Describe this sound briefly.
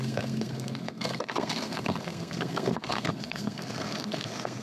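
Soaked lumps of pure white dirt being crushed by hand in a basin of water: a dense, irregular crackling and crunching as the lumps break, with crumbs dropping into the water.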